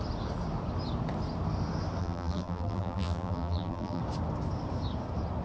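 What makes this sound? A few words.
bird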